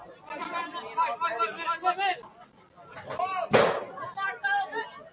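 Players and coaches shouting and calling out on a soccer field, with one sharp thump about three seconds in.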